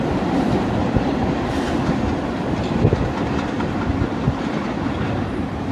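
Staten Island Railway train pulling away down the line: a steady rumble of wheels on rail, slowly fading as it recedes, with one sharp clank about three seconds in.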